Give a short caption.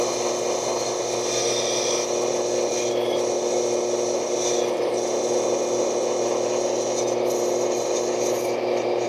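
Bandsaw running and cutting through a block of African padauk: a steady motor hum under the rasp of the blade in the wood.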